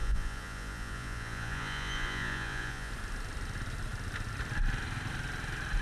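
Motorcycle and traffic engines idling at a stop, a steady muffled running noise, with two low thumps, one just after the start and one a little before five seconds in.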